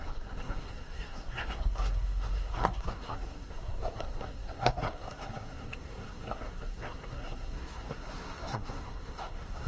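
Stiff cardstock being handled and slid into a paper box: scattered light scrapes, rustles and taps of paper on paper, over a low steady hum.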